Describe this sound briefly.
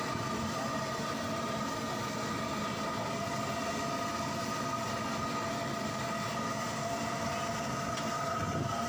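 Kebabs deep-frying in a karahi of hot oil: a continuous sizzle and crackle over a steady roar, with a steady whine running through it.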